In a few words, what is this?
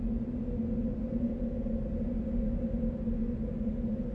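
drone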